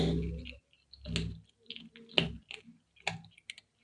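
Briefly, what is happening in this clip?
Cat chewing fried fish close up: irregular wet crunches and sharp clicks of teeth on fish, mixed with dull low thumps.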